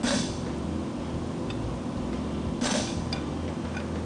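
Two hammer blows on a red-hot steel bar on the anvil, about two and a half seconds apart, each with a short metallic ring, while a fuller is being forged.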